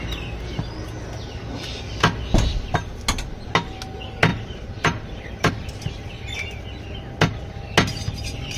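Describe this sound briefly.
Butcher's cleaver chopping beef on a wooden log chopping block.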